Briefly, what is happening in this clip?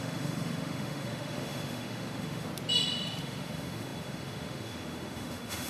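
Steady low outdoor rumble.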